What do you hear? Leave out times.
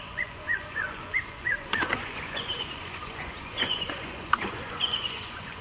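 Wild birds calling in dry bush.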